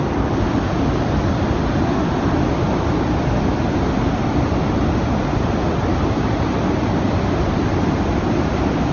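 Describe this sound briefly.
Steady, loud roar of a blast furnace cast house during tapping, with molten iron and gas rushing out of the opened tap hole.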